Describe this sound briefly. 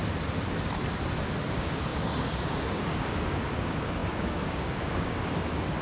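Mountain headwater stream rushing over boulders and through rapids.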